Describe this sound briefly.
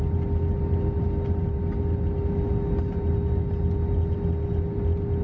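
Cabin noise inside an Airbus A321 taxiing: a steady low rumble under the constant whine of its idling jet engines.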